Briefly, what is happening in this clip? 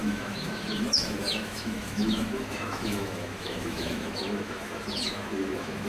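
A flock of house sparrows chirping: many short, high, falling chirps overlapping one another.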